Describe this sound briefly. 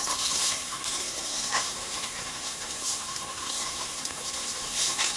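A jagdterrier puppy and a larger long-haired gundog play-wrestling on gravelly dirt: faint panting and the scuffle of paws on grit.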